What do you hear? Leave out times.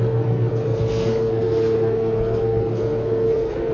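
Federal hydraulic elevator running, heard from inside the car: a steady hum with a steady whining tone held throughout.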